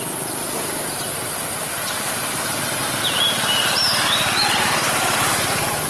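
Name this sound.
songbird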